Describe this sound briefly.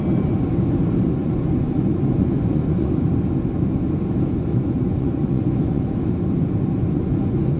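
Steady low rumble of a Boeing 767-300ER's jet engines and rushing air, heard inside the passenger cabin.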